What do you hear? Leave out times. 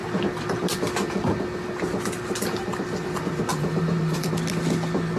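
Eating by hand.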